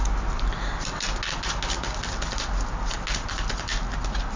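Tarot cards being handled at the table: a run of light, irregular clicks and ticks, several a second.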